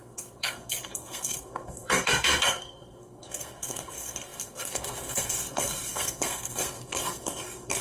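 A metal spoon clinking against a stainless steel bowl several times about two seconds in, with a short metallic ring. Then a hand tossing salted, thinly sliced overripe cucumber in the bowl: a run of soft, quick rustling taps.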